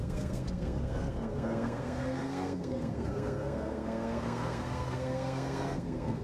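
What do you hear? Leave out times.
Suzuki Grand Vitara cross-country rally car's engine heard from inside the cabin, loud and rising and falling in pitch as the car accelerates and lifts off between corners, over road noise.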